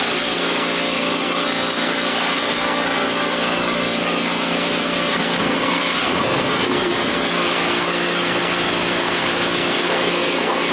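Pressure washer running: a steady motor hum under the hiss of the water jet spraying onto a tractor, with the motor's tone shifting slightly about halfway through.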